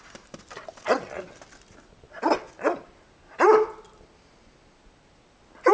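A dog barking in short single barks, about six in all, spaced irregularly. The last two come close together near the end and are the loudest.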